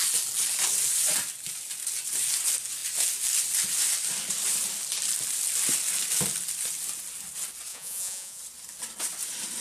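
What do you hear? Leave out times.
Plastic wrap crinkling and rustling as sheets of laser-cut melamine parts are unwrapped and lifted out of a cardboard box, with a few sharp knocks of the panels against the box.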